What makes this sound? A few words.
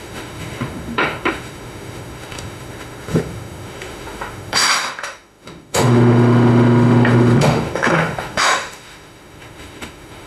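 tire changer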